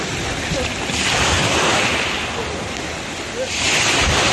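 Surf washing on the shore, a steady hiss that swells twice, with a few faint short rising chirps.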